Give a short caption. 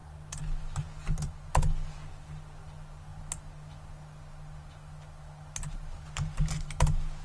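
Scattered computer keyboard keystrokes and mouse clicks: a dozen or so short, irregular taps.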